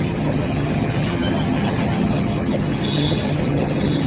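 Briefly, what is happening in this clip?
JCB 3DX backhoe loaders' diesel engines running steadily while digging and loading mud.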